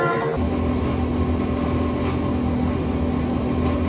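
A steady low hum with a faint constant tone, unbroken, after the last words of a woman's speech in the first half second.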